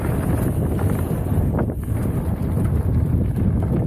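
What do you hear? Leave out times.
Mountain bike rolling fast down a dirt trail: wind buffets the action camera's microphone over tyre roar on the dirt, with a constant clatter of small knocks and rattles from the bike.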